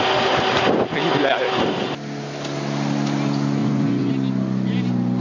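Ford Fiesta RS WRC rally car: loud in-cabin engine and road noise while driving, then, after a sudden change about two seconds in, a steady engine hum from the car sitting stopped and idling.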